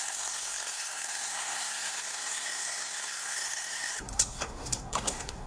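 Corded jigsaw cutting through thin aluminium sheet: a steady, high-pitched rasp that stops about four seconds in, followed by a few light clicks.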